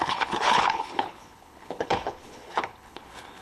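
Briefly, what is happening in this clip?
Cardboard box and plastic packaging being handled and opened.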